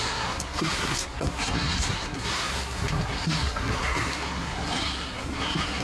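Steady low rumble of wind and the boat on open water, with a few short sharp knocks on the deck about a half, one, and three seconds in.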